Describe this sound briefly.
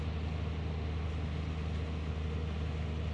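Watermaster Classic IV amphibious dredger's diesel engine and dredge pump running steadily with a low drone while it pumps sludge out through its discharge pipe.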